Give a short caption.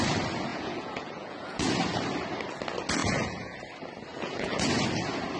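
Aerial firework shells bursting overhead.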